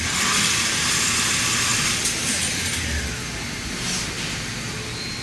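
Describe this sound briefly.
CNC turning centre machining a metal workpiece.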